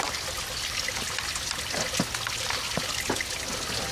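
Water trickling, with scattered irregular drips and ticks.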